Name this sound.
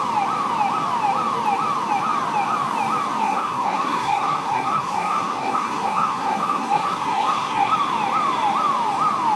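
siren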